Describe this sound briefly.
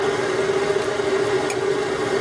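Handheld gas torch burning at a pipe fitting.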